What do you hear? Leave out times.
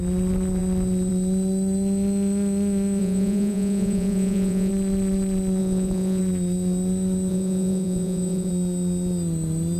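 TBS Discovery quadcopter's electric motors and propellers buzzing steadily as heard from the onboard camera, with a thin high whine over them.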